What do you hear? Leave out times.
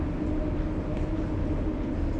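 A steady low mechanical hum and rumble with a constant drone.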